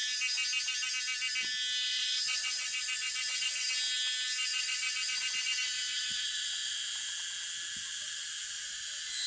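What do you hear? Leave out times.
Cicadas calling in a dense, rapidly pulsing, high-pitched chorus.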